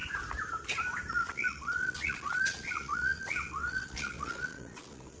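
A bird calling from the forest canopy: a long run of short, arched, clear notes repeated about two to three times a second, with fainter higher notes between them, stopping shortly before the end.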